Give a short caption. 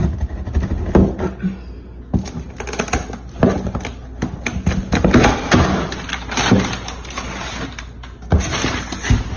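Knife blade slitting clear packing tape along the seam of a cardboard box, closely miked: a run of irregular scrapes and clicks of the blade on tape and cardboard.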